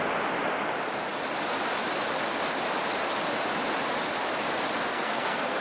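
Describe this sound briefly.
Steady rushing roar of a large glacier-fed waterfall.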